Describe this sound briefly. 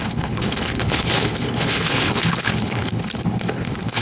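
Plastic mailer bag crinkling and tearing as it is handled and cut open with scissors, with a few sharp clicks along the way.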